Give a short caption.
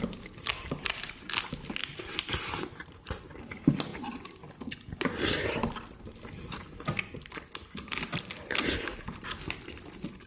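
People eating soy-sauce-marinated crab with rice.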